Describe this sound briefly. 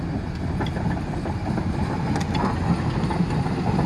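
Caterpillar D6T crawler dozer's diesel engine running loudly, with its steel tracks clanking as it moves.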